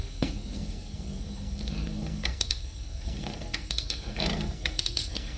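Scattered light clicks and taps of tools and engine parts being handled, with a faint low hum that comes and goes.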